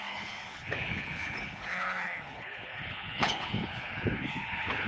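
Flock of sheep bleating in the pens, several separate calls overlapping one another, with a sharp knock about three seconds in.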